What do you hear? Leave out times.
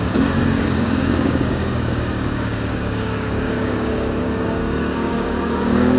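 Motorcycle engine accelerating hard, picked up by a microphone inside the rider's helmet.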